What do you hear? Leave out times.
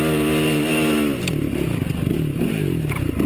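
Four-wheeler engine heard from on board, revving up and down again and again as the quad is ridden.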